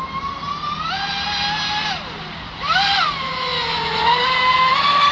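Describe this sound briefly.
TFL Zonda RC boat's electric motor whining at speed, its pitch rising and falling with the throttle.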